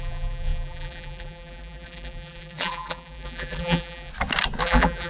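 An Air Venturi Avenger .22 PCP air rifle, its regulator set to 2200 psi, fires one shot: a single sharp crack about two and a half seconds in. A second or two later come several mechanical clicks and clacks as the action is worked for the next pellet.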